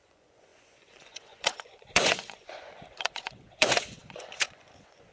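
Two shotgun shots under two seconds apart from an over-under shotgun fired at flushing rooster pheasants, both barrels used for a double. Each shot carries a short echo, and a few smaller sharp clicks fall between and around them.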